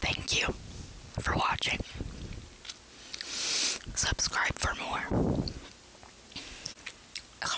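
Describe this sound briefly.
Close-up whispering mixed with wet mouth clicks and lip smacks as fingers sticky with orange juice are licked.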